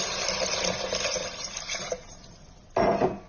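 Water pouring into a stainless steel pot of fried minced meat, stopping about two seconds in. About a second later comes one sharp knock, the loudest sound.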